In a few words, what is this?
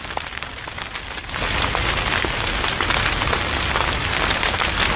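rain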